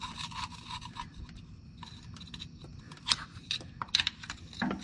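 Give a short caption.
A small screwdriver scraping and picking at the greasy brake actuator rod seal bore on a Massey Ferguson MF30E's rear housing, in short, irregular scratches and clicks of metal on metal.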